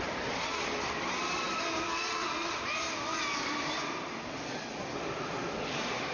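FPV racing quadcopters' electric motors whining, several pitches bending up and down as the throttle changes, loudest about two seconds in.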